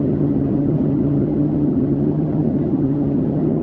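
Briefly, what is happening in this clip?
Steady low rumble of engine and airflow noise heard inside the cabin of a Boeing 737-700 climbing after takeoff, from its CFM56-7B turbofans and the air rushing over the fuselage.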